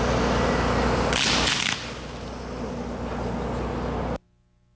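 Firework going off: a loud hiss with a quick cluster of sharp bangs a little over a second in, then a lower hiss that cuts off suddenly.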